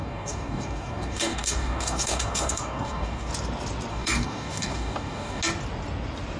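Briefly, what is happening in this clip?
Plastic clothes pegs on a hanging drying rack clicking and clattering as they are pinched open and clipped onto a plush toy, several sharp separate clicks.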